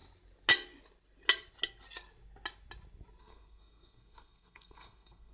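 Siamese cat biting and chewing crisp lettuce leaves in a clear plastic tray: a run of sharp crunches and clicks, the loudest about half a second in, with several more soon after and softer ones later.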